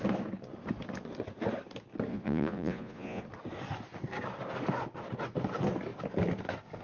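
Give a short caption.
Cardboard packaging being opened and handled: irregular rustling and scraping of box flaps and product boxes, with sharp taps scattered throughout.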